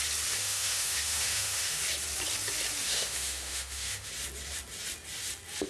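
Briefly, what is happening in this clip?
Fried rice sizzling in a steel wok while a metal spatula scrapes and tosses it, with a steady hiss and many small scraping clicks.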